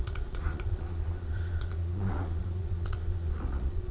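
Computer mouse button clicks, faint and sharp: a few quick clicks in the first second, then a close double click just before two seconds and another about three seconds in. A low steady hum runs underneath.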